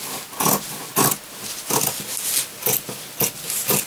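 Fabric shears snipping through layered cotton fabric, a steady run of sharp cuts about two a second, as the seam allowance of a sewn cover is trimmed back.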